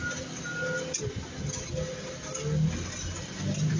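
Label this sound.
reversing alarm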